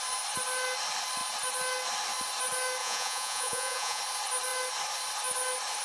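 CNC router spindle cutting wood with a router bit, a steady dense cutting noise with a faint recurring tone over it as the bit clears a flat area of the panel.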